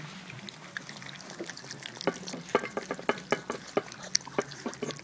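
Golden Retriever puppies lapping and gulping soft puppy porridge from stainless steel bowls: a run of quick, wet smacking clicks that grows busier after about two seconds.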